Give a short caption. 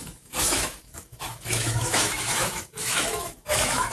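Plastic packaging crinkling and rustling in uneven bursts with short pauses, as cellophane-wrapped curtain packs and a courier bag are handled.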